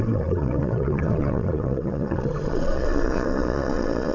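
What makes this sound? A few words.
boat engine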